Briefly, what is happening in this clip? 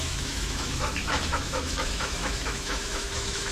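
Food frying in oil in a pan on a gas stove: a steady sizzle.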